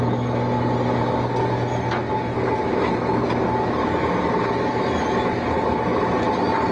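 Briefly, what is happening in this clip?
Shrimp trawler's engine and deck machinery running.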